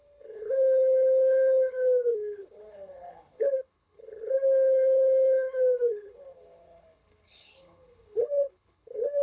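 Caged ring-necked dove cooing: three drawn-out, steady notes of about two seconds each, each stepping down in pitch at its end, about half a second in, three and a half seconds in and near the end, with short clipped notes between them.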